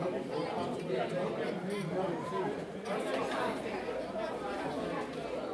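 Crowd chatter: many people talking at once at tables in a large hall, a steady hubbub of overlapping conversation with no single voice standing out.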